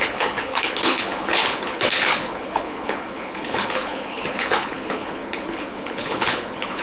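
Shih tzu puppies scrabbling and tumbling in play, their paws and claws scuffing and clicking on a hard floor and fleece bedding: irregular sharp clicks and scuffs, thickest in the first half.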